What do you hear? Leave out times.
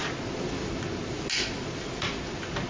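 Scattered small clicks and taps of an M3 screw, nut and metal extruder bracket being handled by hand as the nut is fitted onto the back of the screw. The clicks come irregularly, a few at a time.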